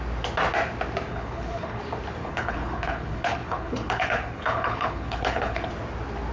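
Irregular light clicks and taps of spoons against a glass mixing bowl and small containers as a chopped tomato filling is stirred and seasoning is scooped.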